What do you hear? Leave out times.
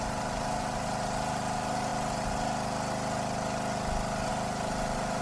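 An engine running steadily.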